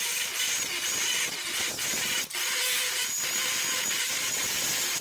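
Handheld high-speed rotary tool with a coarse burr grinding into wood: a steady high whine with gritty cutting noise that dips briefly a few times. It is routing out a crack into a tapered recess to prepare it for filler.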